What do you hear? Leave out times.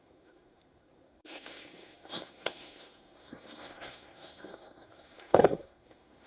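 Intermittent rustling and crackling, with two sharp knocks.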